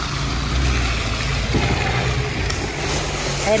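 Snowplow salt truck's engine running with a steady low hum while it spreads road salt.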